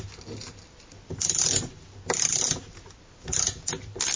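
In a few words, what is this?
ratchet wrench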